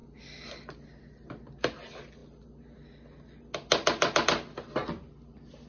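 A metal serving spoon knocking against a dish to shake off sticky mashed potato: a couple of single knocks, then a quick run of about eight knocks about three and a half seconds in.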